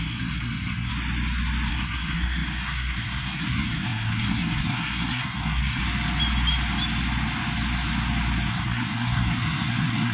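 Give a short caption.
Diesel passenger railcar set pulling out of a station: a steady low engine drone that grows louder as the train moves off.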